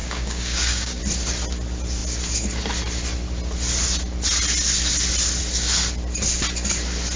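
Rolling pin pushed back and forth over pie crust dough on a floured board, a soft rubbing hiss that swells with each stroke, over a steady low hum.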